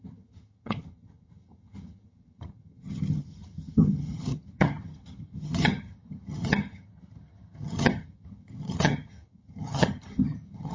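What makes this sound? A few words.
knife chopping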